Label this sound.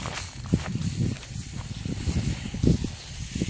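footsteps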